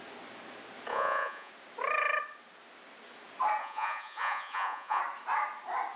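Chihuahuas yapping high and sharp while playing: two longer yaps, then a quick run of about seven short yaps at roughly three a second.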